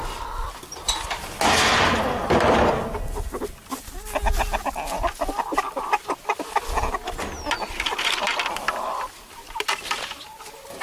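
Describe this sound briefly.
Chickens clucking in a wire-sided chicken tractor.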